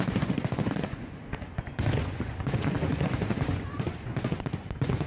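Aerial fireworks shells bursting in rapid volleys of bangs and crackles, with a fresh loud barrage starting about one and a half seconds in.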